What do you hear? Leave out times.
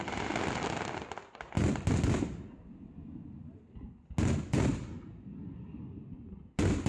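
Aerial fireworks shells bursting.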